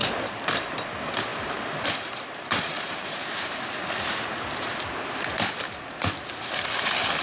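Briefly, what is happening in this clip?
Machete chopping through brush.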